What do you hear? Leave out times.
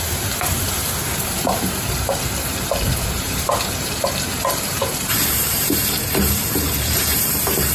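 Onions and blended tomato sizzling in an aluminium pot while being stirred with a wooden spatula.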